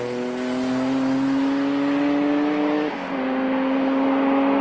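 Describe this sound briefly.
Porsche 962's twin-turbo flat-six engine as the car drives past, its pitch falling.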